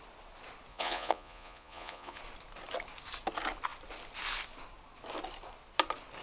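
Kitchen utensils clinking and scraping against a cooking pot in a string of irregular short knocks.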